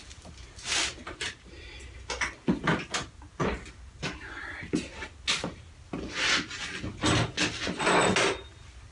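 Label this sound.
handling noise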